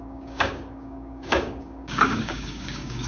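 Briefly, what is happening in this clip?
Kitchen tap running into a stainless steel sink as a vegetable is rinsed.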